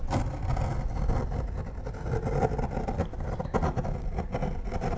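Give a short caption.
Box cutter slicing through packing tape and cardboard on a shipping box.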